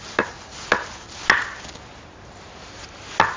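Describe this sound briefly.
Small axe chopping into the top of an upright wooden stake.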